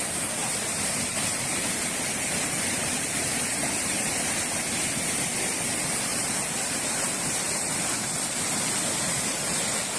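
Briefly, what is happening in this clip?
Waterfall cascading down a rock slope: a steady rush of water.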